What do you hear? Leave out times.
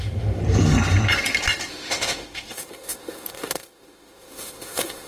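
Workbench handling noises as a capacitor is desoldered from a model-railway decoder.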